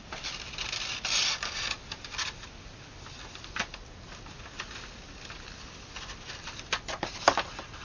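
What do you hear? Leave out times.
Paper rustling and crinkling in short, scattered bursts as a paper mask and muzzle are handled and held to the face.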